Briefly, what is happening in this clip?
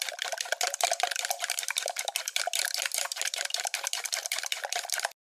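Thin millet porridge poured from a plastic cup into a plastic bowl of peanut butter while a wooden stick stirs it.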